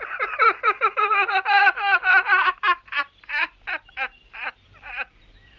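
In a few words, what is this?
animal calls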